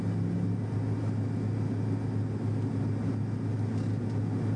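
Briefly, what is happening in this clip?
Steady low drone inside the cabin of a McDonnell Douglas MD-87, from its two rear-mounted Pratt & Whitney JT8D turbofans running at taxi power.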